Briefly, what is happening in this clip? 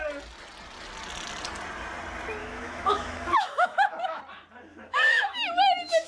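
People laughing hard and shrieking.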